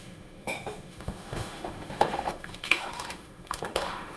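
A long steel spoon stirring thick green gram curry in a metal pressure cooker, clinking and scraping against the pot's sides at irregular intervals.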